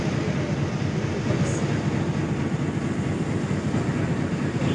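Steady low rumble of an engine-driven vehicle under way, with no breaks.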